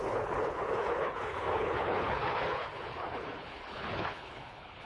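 Jet noise from a Dassault Rafale C's two Snecma M88 turbofan engines as it flies past, a loud rushing sound that fades after about three seconds.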